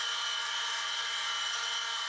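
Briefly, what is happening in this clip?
Oil friction tester, an electric motor spinning a steel ring against a test sample loaded by a 1 kg lever weight and lubricated with 5W-30 motor oil at 100°C: a loud, steady high-pitched squeal of metal rubbing on metal over a low motor hum.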